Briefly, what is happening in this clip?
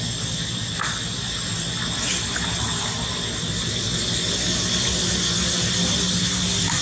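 Insects droning steadily outdoors, a high continuous tone over a low steady hum, broken by a few short sharp clicks.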